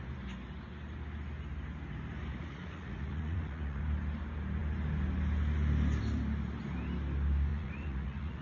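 Low rumble of a motor vehicle's engine, building over several seconds to a peak and then easing, as of a car passing. A few faint short chirps are heard near the end.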